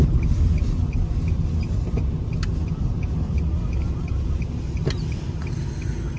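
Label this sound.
car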